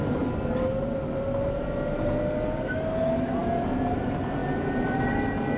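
Tram running on its rails with a steady low rumble and a traction-motor whine that rises steadily in pitch as the tram picks up speed.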